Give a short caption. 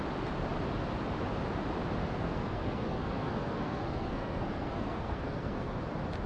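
Steady outdoor rushing noise, heaviest in the low end.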